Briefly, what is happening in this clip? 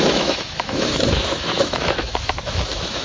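Snowboard sliding and scraping over snow as the rider carves downhill, the noise swelling and fading unevenly with each turn, mixed with low wind rumble and handling rustle on the hand-held phone's microphone.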